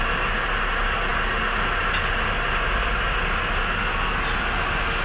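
Steady mechanical noise with a low hum underneath, even throughout, with no clear rhythm or change.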